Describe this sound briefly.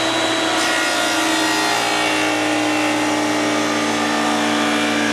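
Table saw fitted with a dado blade, running steadily as it cuts a half-inch-wide, quarter-inch-deep groove along a pine board.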